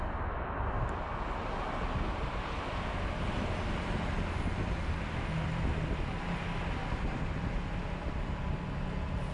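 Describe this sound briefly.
Steady road and traffic noise from a car driving on rain-wet city streets: the hiss of tyres on wet pavement over a low engine rumble.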